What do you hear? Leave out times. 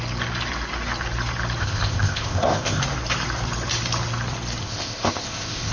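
An egg and bacon strips frying in oil in a nonstick pan.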